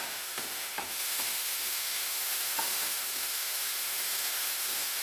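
Vegetables and sauce sizzling in a kadai on high flame as they are stir-fried, with a spatula scraping against the pan now and then. The sizzle grows louder about half a second in.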